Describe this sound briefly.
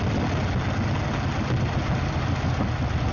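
Continental R-670 seven-cylinder radial engine running.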